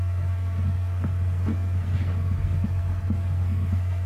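Steady low electrical hum, with a few faint small clicks scattered through it.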